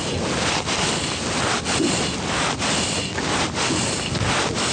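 Sinking fly line being stripped in by hand through the rod rings in steady pulls, a short rasping swish about twice a second.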